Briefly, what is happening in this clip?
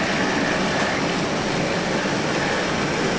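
HO scale model freight train running along the layout track: a steady, even running noise of the motor and wheels on the rails.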